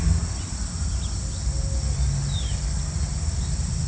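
Steady outdoor insect chorus, a continuous high trilling, over a low rumble, with a faint short chirp about two and a half seconds in.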